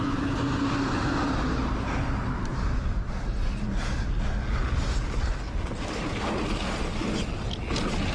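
Wind rushing over the microphone and tyres rolling over a dirt trail as a 2021 Pivot Switchblade mountain bike is ridden fast, with scattered clatters from the bike going over bumps.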